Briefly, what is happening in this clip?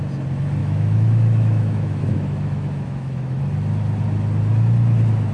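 Toyota Tacoma pickup's engine working under load as it crawls up a steep rock climb.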